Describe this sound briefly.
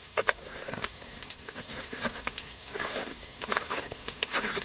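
Wood fire crackling, with scattered sharp pops over a low steady hiss.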